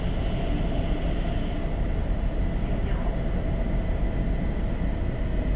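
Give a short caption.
Interior ride noise of a Stockholm metro train slowing as it pulls into a station: a steady rumble with a faint whine that slowly falls in pitch.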